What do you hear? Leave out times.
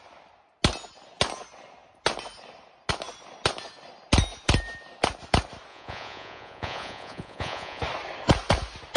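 Rapid strings of pistol shots from a red-dot-sighted Carry Optics competition pistol. Sharp cracks come in quick pairs and runs, with short pauses between strings.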